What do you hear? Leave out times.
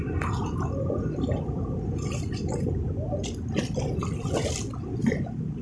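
Feet wading through shallow floodwater, sloshing and splashing unevenly as the water is stirred with each step.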